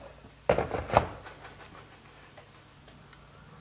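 Plastic SKIL 40V battery pack sliding and clicking into place on its charger: two sharp clicks about half a second apart, a little after the start, then a few faint ticks. Near the end the charger's cooling fan kicks on with a faint rising whine, starting to cool the hot battery before charging.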